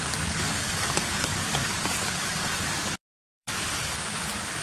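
Steady rain-like hiss with a few faint ticks. The sound drops out to silence for about half a second a little after three seconds in.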